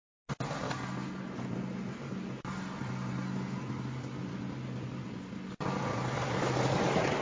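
Gasoline snowblower engine running steadily, in three stretches separated by brief cuts about two and a half and five and a half seconds in; the last stretch is louder and noisier.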